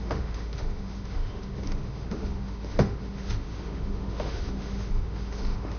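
Footsteps on a railway station platform, with short knocks every half second or so and a louder one about two and a half seconds in, over a steady low rumble.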